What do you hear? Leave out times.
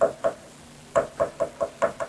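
A small plastic doll tapped against a porcelain sink basin to act out walking.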